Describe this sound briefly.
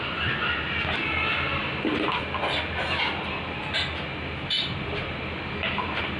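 Plastic wrapping crinkling and rustling as plastic microwave cookware is unwrapped, with scattered clicks and knocks of plastic bowls, lids and an idli stand being handled and set down.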